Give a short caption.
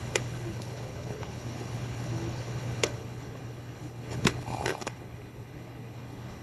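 Steady hiss of rain and gusting wind, with about seven scattered sharp ticks and a low steady hum underneath.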